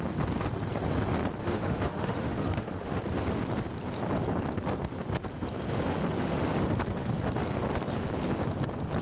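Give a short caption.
Wind rushing over the microphone on a moving motorcycle, steady and loud, with the bike's engine and road noise mixed in underneath.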